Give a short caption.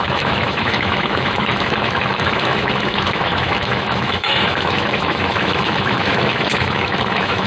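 Chicken binagoongan bubbling and sizzling steadily in its sauce in a metal pan, left to cook down a little.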